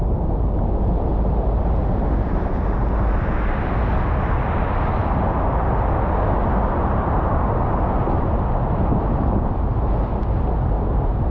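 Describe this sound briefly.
A car driving on rain-wet streets.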